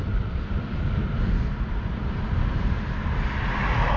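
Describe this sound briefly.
Wind buffeting the microphone of a camera on a moving bicycle, a steady low rumble throughout.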